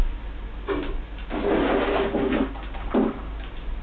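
Handling noises in a small room as objects are moved about: a few light knocks and clicks, a scraping sound lasting about a second, and a sharper knock about three seconds in.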